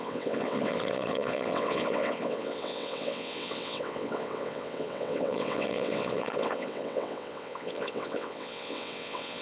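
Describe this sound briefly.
A scuba diver breathing through a regulator underwater.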